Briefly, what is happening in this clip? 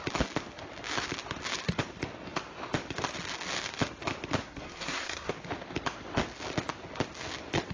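Fireworks display: aerial shells going off in rapid, overlapping bangs and crackles, with no break.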